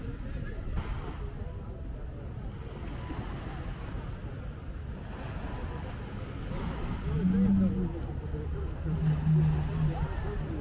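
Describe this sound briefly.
Steady wind and light surf noise with faint voices.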